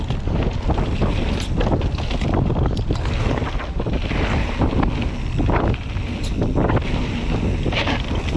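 Wind buffeting the camera's microphone on a mountain bike riding downhill over a dirt and gravel trail, a steady low rumble. Through it come many sharp clicks and rattles from the tyres over loose stones and from the bike's parts shaking.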